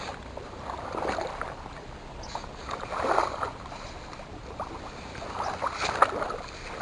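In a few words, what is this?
water splashing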